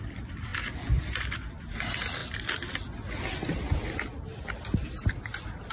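Scattered sharp clicks and light handling noise from a plastic blister pack of new disc brake pads being opened, with one much louder click a little under halfway through.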